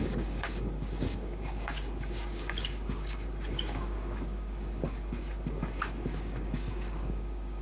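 Whiteboard marker writing on a whiteboard: a run of short scratchy strokes and brief squeaks as the letters are formed, over a steady low hum.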